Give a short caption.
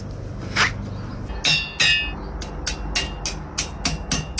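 A small hammer taps on the metal hub of an old washing mangle's cast-iron handwheel.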